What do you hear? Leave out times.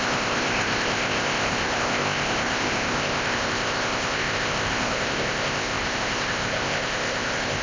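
Steady rush of flowing river water, an even hiss that does not change.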